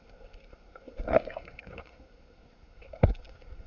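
Sound picked up underwater: two muffled knocks, one about a second in and a sharper one about three seconds in, over faint crackling and gurgling of water against the camera.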